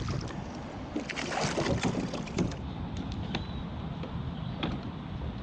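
Pedal-and-sail kayak under way: a steady rumble of wind on the microphone and water along the hull, with a few sharp knocks and clicks, most of them between one and three seconds in.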